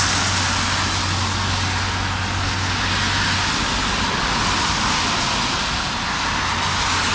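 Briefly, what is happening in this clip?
Road traffic: several cars pass one after another, their tyre noise swelling and fading, over a low steady engine hum.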